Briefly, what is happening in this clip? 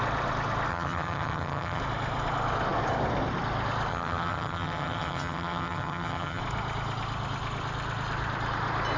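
Road traffic passing: five vehicles go by one after another, each a swell of tyre and engine noise that rises and fades, over a steady low hum of an idling engine.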